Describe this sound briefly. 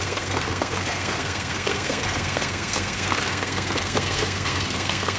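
Peanut skin peeling machine for half kernels running: a steady electric motor hum under a dense rattle, with sharp ticks as peeled peanut halves drop from the outlet chute into a tray.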